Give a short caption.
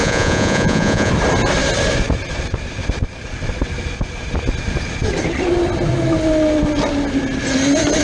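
Electric go-kart motor whining at speed, its pitch rising and falling through the corners over tyre and chassis rattle.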